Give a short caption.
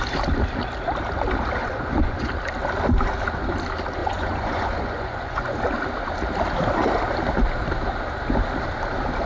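Fast-flowing river water rushing and lapping around an inflatable kayak drifting through riffles.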